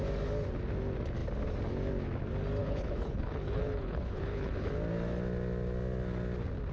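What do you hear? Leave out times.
Side-by-side UTV engine heard from inside the cab while driving a dirt trail.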